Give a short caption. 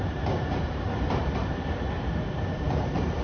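Nankai commuter electric train running through the station, with a low rumble and a string of sharp wheel clicks over the rail joints. Faint motor tones climb slowly in pitch as the train gathers speed.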